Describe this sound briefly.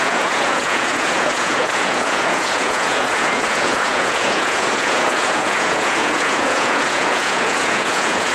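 Audience applauding steadily, a long unbroken round of clapping after the performers take their bow.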